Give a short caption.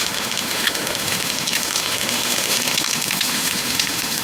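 An egg frying in a pan.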